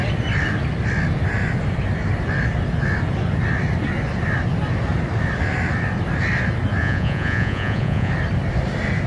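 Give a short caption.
Wild birds calling again and again in short calls, over a steady low rumble of background noise.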